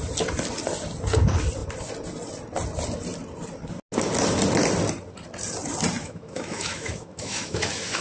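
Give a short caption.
A plastic-gloved hand pressing and turning a ball of dough in a plastic bowl, with soft thumps and rubbing.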